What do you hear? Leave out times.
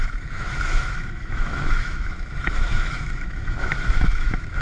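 Alpine skis carving down a groomed piste.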